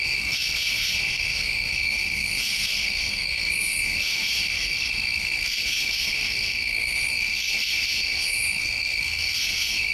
night insects in my mothers yard, abington, ma
insects and a distant train recorded in the side yard of my mothers house in abington, ma, on the south shore outside of boston
Abington, MA, USA, 18 September